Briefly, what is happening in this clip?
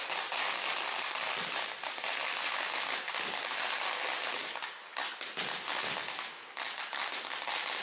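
Firecrackers of a Kerala temple-festival fireworks barrage going off on the ground in an unbroken, dense rattle of rapid bangs and crackling, with a few brief dips.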